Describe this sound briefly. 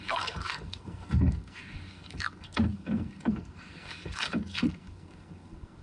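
Irregular knocks and thumps on a small fishing boat, with short splashes of water against the hull.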